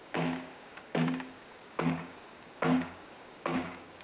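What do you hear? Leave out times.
Replica medieval axe chopping into timber, hewing a tenon.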